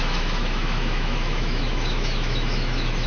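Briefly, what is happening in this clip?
Steady background hiss with a low hum.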